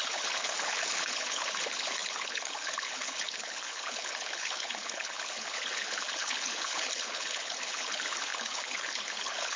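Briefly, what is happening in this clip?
Steady running water, like a flowing stream: an even, unbroken trickling rush that does not change.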